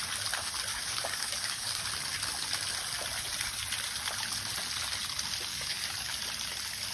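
Small waterfall at low flow, a thin trickle of water splashing into a pool below a rock ledge: a steady splashing hiss dotted with small dripping ticks.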